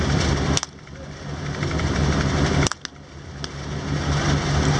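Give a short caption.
Studebaker M29C Weasel's six-cylinder engine running, heard from on board the open vehicle.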